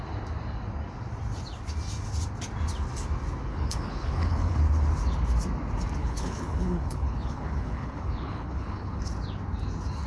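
Plastic grafting tape crackling in short faint ticks as it is stretched and wound around a bark-grafted cherimoya rootstock, over a steady low rumble.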